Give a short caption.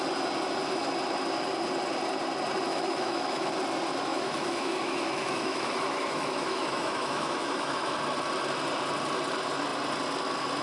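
Millport vertical milling machine running with its spindle turning, a steady mechanical whir with a rattle and squeaks from the variable-speed drive: the vari-disc pulleys on the motor are bent out of shape.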